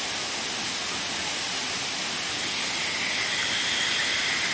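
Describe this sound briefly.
Waterfall pouring onto rocks.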